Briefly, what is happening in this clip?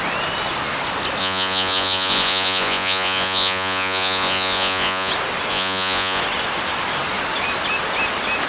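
Creek water rushing over boulders, a steady even rush.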